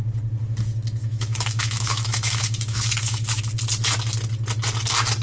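A foil trading-card pack wrapper being torn open and crinkled by hand, in many short crackling rustles, with a couple of louder tears near the end.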